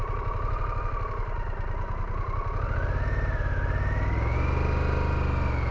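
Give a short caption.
Harley-Davidson Pan America's V-twin engine running as the motorcycle rolls at low speed, heard from the rider's seat.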